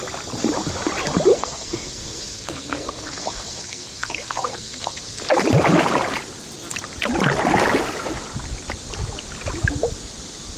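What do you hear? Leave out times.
Kayak paddle dipping and pulling through the water.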